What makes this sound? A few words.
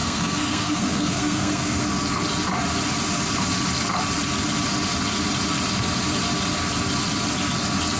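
frying pan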